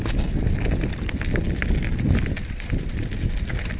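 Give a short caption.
Mountain bike rolling downhill over loose gravel and rocks: tyres crunching and parts rattling in irregular clicks, over a constant low rumble.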